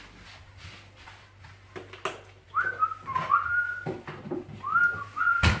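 A person whistling a tune in short phrases, each sliding up and then held, starting about two and a half seconds in. Several sharp knocks come near the end.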